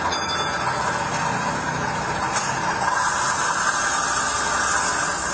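A motor vehicle running steadily, a continuous even engine and road noise with no change in pitch.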